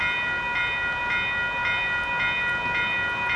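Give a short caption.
Railroad grade-crossing warning bell ringing continuously, the signal that a train is approaching, over a steady low rumble.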